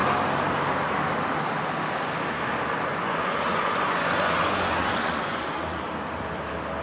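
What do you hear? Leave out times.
Dense city road traffic: a loud, steady din of tyres and engines, with low engine hum swelling a few times as vehicles pass.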